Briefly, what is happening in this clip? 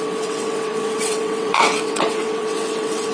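Soft handling of a thin cotton towel as it is twisted and squeezed around grated cassava to wring out its water.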